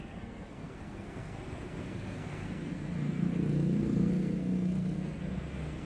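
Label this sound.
traffic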